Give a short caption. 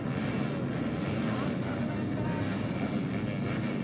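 A full start line of grasstrack dirt bikes with their engines running and revving together, a loud, dense, unbroken mass of engine sound.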